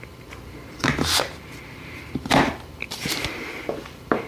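Steel valve lifters being pushed into a plastic lifter retainer and handled on a bench: a few sharp knocks and clicks, the loudest about halfway.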